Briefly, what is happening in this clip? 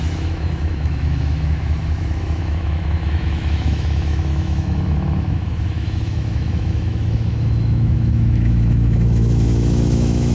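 Steady low vehicle engine rumble.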